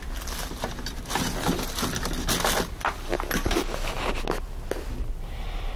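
Rustling, shuffling and scattered small clicks from handling and moving about, with one sharp click about three seconds in, over a low steady hum.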